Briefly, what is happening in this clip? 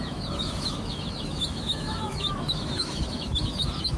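Baby chick peeping.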